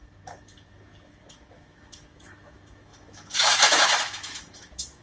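A short, loud burst of rustling noise lasting about a second, a little past the middle, with scattered faint clicks around it.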